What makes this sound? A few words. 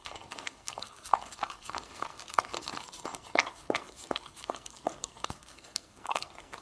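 dog eating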